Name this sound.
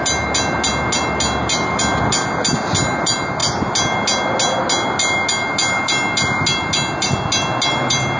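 crossing bell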